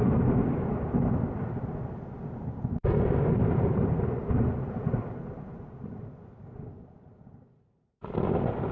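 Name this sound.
rumble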